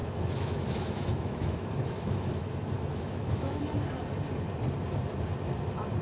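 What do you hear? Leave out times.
Inside a moving Volvo B9TL / ADL Enviro400 double-decker bus: the 9.4-litre six-cylinder diesel and road noise make a steady low hum.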